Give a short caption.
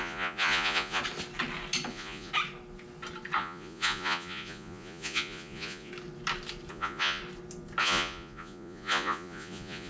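Hand tools and steel parts clinking and knocking as a wrench is worked on a tractor's rear three-point hitch.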